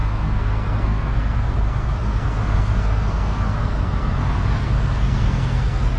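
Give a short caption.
Road traffic on a city street: cars and taxis driving past, a steady engine and tyre rumble.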